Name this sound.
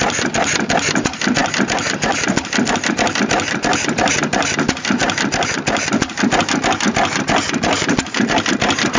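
stationary engine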